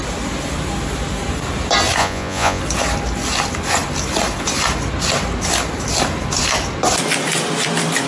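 Wooden spoon stirring a dry mix of roasted semolina, sugar and nuts in a stainless steel bowl, scraping and clicking against the metal. The clicks start about two seconds in and come irregularly, two or three a second.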